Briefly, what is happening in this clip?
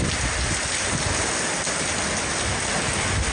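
Heavy rain pouring down in a steady, dense hiss.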